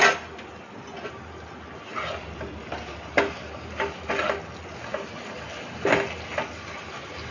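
A spatula stirring and scraping taro stolons frying in oil and mustard paste in a non-stick pan, in separate strokes over a faint sizzle. Two sharp clacks right at the start.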